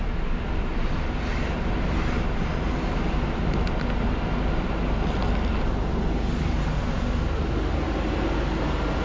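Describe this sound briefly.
Engine and road noise of a London double-decker bus heard from its upper deck while it drives.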